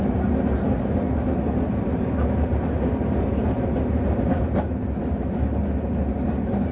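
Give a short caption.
Heritage tram running along the track: a steady motor hum and wheel noise.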